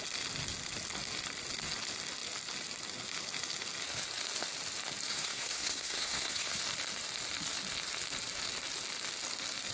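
Crumb-coated flathead fillets frying in butter in a steel pan over campfire coals: a steady sizzle with fine crackling ticks.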